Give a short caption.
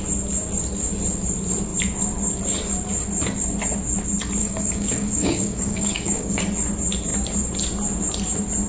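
A cricket chirping steadily in a high, evenly pulsing trill, over soft wet clicks of rice being mixed by hand and chewed.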